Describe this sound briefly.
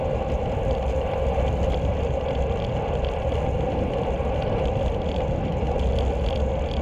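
Steady wind and road rumble from a camera mounted on a road bike's handlebars while riding on asphalt. The noise is loud and constant and does not change.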